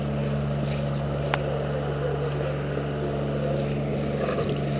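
A steady low hum, with dry leaves crunching underfoot and one sharp click about one and a half seconds in.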